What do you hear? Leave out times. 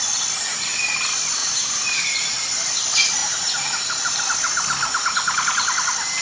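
Woodland ambience.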